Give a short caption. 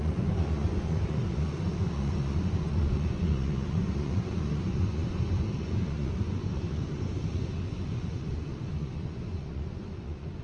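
Boeing 737-900ER airliner's twin CFM56 jet engines at taxi power: a steady low rumble with a hiss above it that fades slowly as the jet rolls away.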